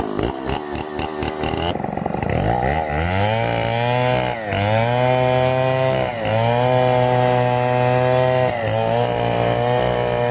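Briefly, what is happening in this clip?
Two-stroke chainsaw revving up to full throttle and ripping a santol log lengthwise into planks.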